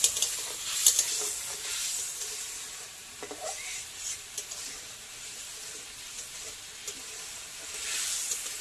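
Food sizzling in a cooking pan while a spatula stirs it, scraping and clicking against the pan now and then.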